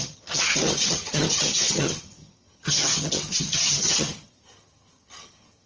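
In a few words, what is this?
dog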